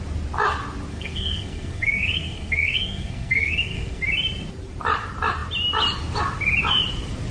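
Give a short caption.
Great spotted woodpecker drumming on a tree.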